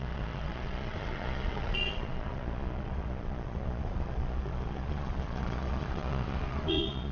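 Car driving, with a steady engine and road rumble, and a vehicle horn honking briefly about one and a half seconds in and again with a longer toot about six and a half seconds in.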